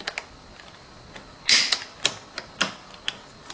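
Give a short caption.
Scattered clicks, taps and light knocks of hard plastic as the BMW E30 heater control panel's levers, cable clips and housing are handled and taken apart. The clicks come at irregular times.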